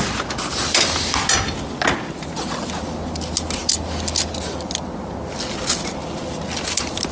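Sharp clicks and snaps of a hand-held maple tubing tool being squeezed and worked on the end of 3/16-inch sap line, as a fitting is pressed into the tubing. The clicks come singly and irregularly; the loudest are nearly three and a half seconds in and about six and a half seconds in.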